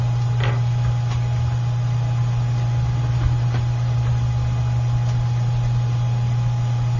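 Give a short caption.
Steady, loud low electrical hum, unbroken throughout, with a few faint, sharp clicks scattered through it.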